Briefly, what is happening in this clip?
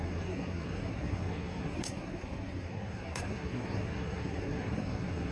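Steady wash of wind and surf, heaviest in the low end.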